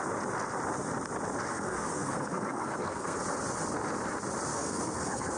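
Loud, steady rush of a tall waterfall plunging onto rock into its pool. Wind and spray buffet the microphone.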